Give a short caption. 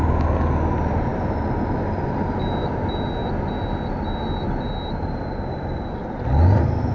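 Scania 143-450's V8 diesel engine heard from inside the cab, running steadily under load at cruising speed.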